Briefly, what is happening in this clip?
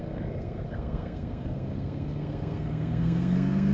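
Legal Eagle ultralight's four-stroke Generac V-twin engine on a low pass: its note drops in pitch as the plane goes by and fades into the distance.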